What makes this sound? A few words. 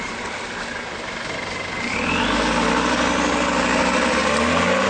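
engine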